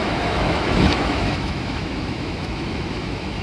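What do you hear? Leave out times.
Steady rumbling noise of a Bangkok MRT subway train at the platform as the platform screen doors open.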